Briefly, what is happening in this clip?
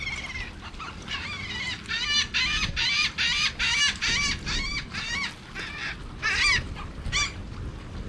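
Gulls calling overhead.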